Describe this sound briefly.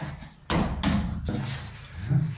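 Heavy thuds of a person being driven into padded wall mats during pushing hands.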